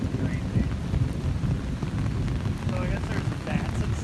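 Steady rain falling on an umbrella held overhead: a dense stream of small drop hits over a low rumble.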